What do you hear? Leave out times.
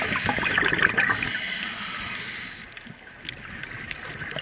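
Scuba regulator exhaust bubbles heard underwater.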